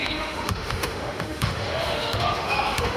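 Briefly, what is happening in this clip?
A basketball bouncing on a wooden gym floor amid players' shoes on the court, with voices calling out throughout.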